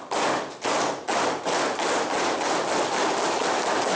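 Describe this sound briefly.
A roomful of people clapping together in time. The claps speed up into a continuous roll of applause.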